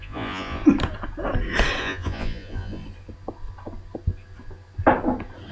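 Great Dane dozing in its bed and breathing noisily, with two long snore-like breaths in the first two seconds and a shorter one about five seconds in, and a sharp click about a second in.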